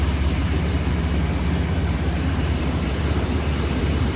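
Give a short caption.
A vehicle engine running steadily: a continuous low drone with a faint hiss of noise over it, unchanged throughout.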